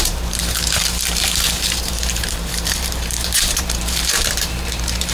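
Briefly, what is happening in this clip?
Hockey trading cards handled in the hands, slid off a stack and against one another: light irregular snaps and rustles of card stock, over a steady low hum.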